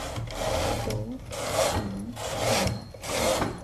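Domestic flat-bed knitting machine carriage pushed back and forth across the needle bed, knitting plain rows of stockinette: a rasping slide on each pass, repeated several times with short pauses between strokes.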